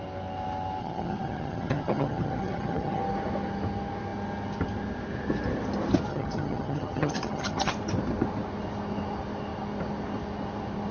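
Running sound inside a JR East E233-7000 series electric train motor car (MoHa E233-7004): a steady rumble of wheels on rail with a constant motor hum. A cluster of sharp clicks and high squeaks comes about halfway through.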